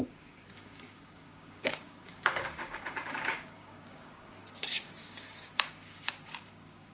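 Kitchen handling sounds: a metal spoon clinking and scraping in a tin of hot-chocolate powder, with a handful of sharp taps and knocks and a second or so of rattling scrape near the middle. A low steady hum lies underneath.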